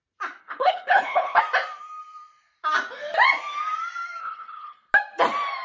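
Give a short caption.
Two girls laughing hard together in repeated bursts.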